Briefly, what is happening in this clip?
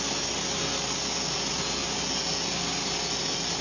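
Corded angle grinder with a flap disc sanding a steel welding table top to grind off weld spatter.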